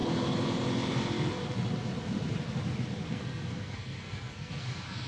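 Husqvarna Norden 901's parallel-twin engine running steadily as the motorcycle rides along a paved road, under a low rumble of wind and road noise.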